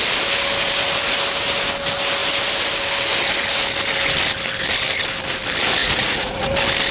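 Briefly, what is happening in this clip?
Rain-soaked onboard microphone on a model plane in flight: a hiss of rushing air full of crackles and pops from rain in the mic.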